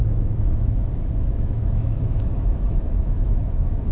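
Steady low rumble of road and engine noise inside the cabin of an older Toyota Sequoia driving at highway speed.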